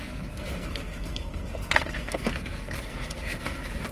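Two people eating crispy fried chicken sandwiches inside a car: chewing and the paper sandwich bags rustling, with a sharp crackle about two seconds in and another half a second later, over a low steady hum.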